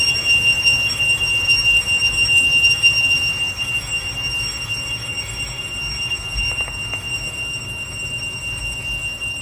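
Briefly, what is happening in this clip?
A cicada singing: a steady, high-pitched whine held on one pitch.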